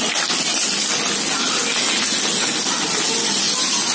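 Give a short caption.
Paneer cubes sizzling as they shallow-fry in hot oil in a metal kadhai, with a metal spoon clinking and scraping against the pan as the pieces are turned.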